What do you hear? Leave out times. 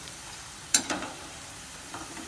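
Gram-flour-coated masala peanuts deep-frying in hot oil.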